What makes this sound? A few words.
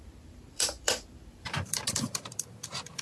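lamp switch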